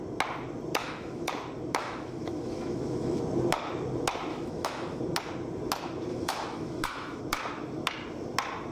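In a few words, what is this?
hammer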